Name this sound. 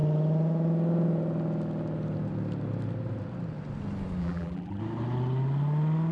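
car engine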